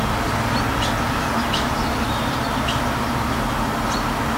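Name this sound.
bird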